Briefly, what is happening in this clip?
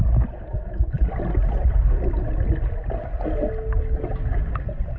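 Muffled underwater water noise picked up through a submerged action camera's housing in a river: gurgling and low rumbling, with scattered knocks.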